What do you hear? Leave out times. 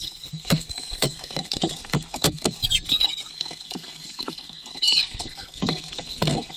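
Wooden paddle strokes and water splashing and slapping against a small paddled boat, heard close up at water level, with many sharp knocks and taps.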